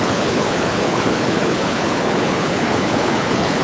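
A steady rushing noise, even and unchanging, with most of its weight in the low-middle range.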